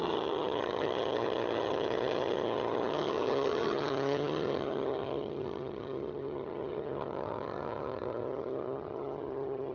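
Mercedes-AMG GT63 S's twin-turbo V8 with a decat exhaust launching hard from the line and accelerating away at full throttle. Its pitch climbs, then drops with four quick upshifts, at about two and a half, three and a half, five and six and a half seconds in, and climbs again after each.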